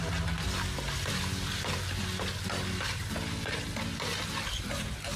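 Metal spatula scraping and knocking against a steel wok as something fries and sizzles in it, with sharp clicks of the spatula on the pan every second or so over a steady hiss.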